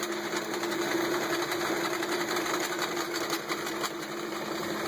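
Steady hum of a running motor: an even drone with two constant low tones that does not change.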